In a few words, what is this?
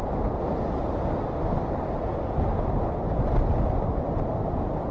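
wind noise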